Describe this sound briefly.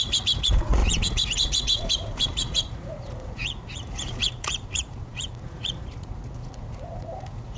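Small songbirds at a seed feeder.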